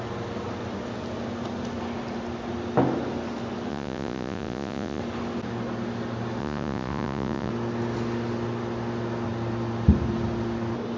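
A large aluminium lid knocks down onto the cloth-wrapped rim of a big pulao pot about nine and a half seconds in, sealing it to steam the rice, after a lighter metal clatter about two and a half seconds in. A steady machine hum runs underneath.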